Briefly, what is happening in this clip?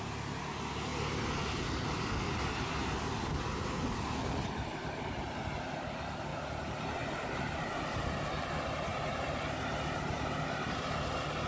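Kubota NeoStar B2441 compact tractor's three-cylinder diesel engine running steadily under load, mixed with the steady rush of air from the PTO-driven fan of its towed air-blast sprayer while it is spraying.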